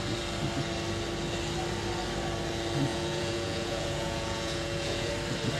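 A steady machine hum: one constant pitch with several overtones over a low rumble, unchanging throughout.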